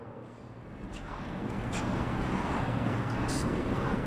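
Steady rumbling background noise with a low hum, growing louder from about a second in. A few short squeaks of a marker writing on a whiteboard are heard over it.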